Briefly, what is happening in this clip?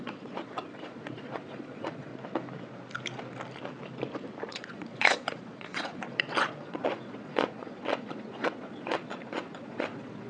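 Close-miked eating of a spicy Thai lime salad with raw shrimp: sharp crunchy bites and wet chewing, many times over.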